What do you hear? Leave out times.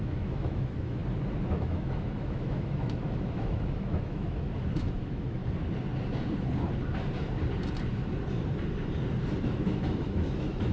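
New York City Subway train running between stations, heard from inside the car: a steady loud rumble with scattered faint clicks from the wheels and track.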